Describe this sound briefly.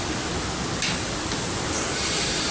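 Steel pry bar clanking and scraping against the metal of a Massey Ferguson 35's PTO shaft housing as it is levered at a stuck PTO seal and bearing.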